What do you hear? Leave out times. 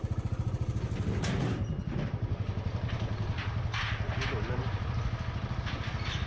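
Royal Enfield motorcycle engine running steadily at low speed.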